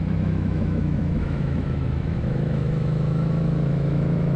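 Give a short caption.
Yamaha MT naked motorcycle's engine heard from the rider's seat, its revs rising and falling over and over as it accelerates out of bends and rolls off into the next.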